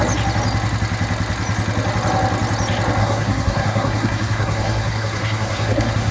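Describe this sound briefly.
Honda Rancher 350 ATV's single-cylinder four-stroke engine idling steadily.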